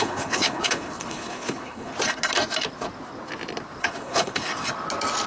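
Irregular light clicks, knocks and small metallic rattles from a car's electric fuel-filler door latch, worked by hand without battery power.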